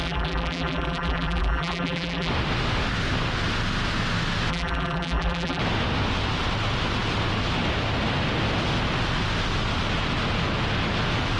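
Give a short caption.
Helicopter in steady flight: an even rushing noise of engine and rotor with a faint low hum underneath, unchanging throughout.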